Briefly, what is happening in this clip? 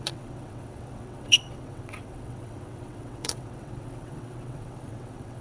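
Metal tweezers clicking and tapping on the game's Lego pieces and foil-lined cavities: about six separate sharp clicks.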